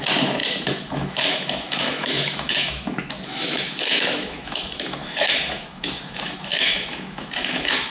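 A hand tool turning out a speedometer mounting screw: a run of short clicking and scraping strokes, about two a second.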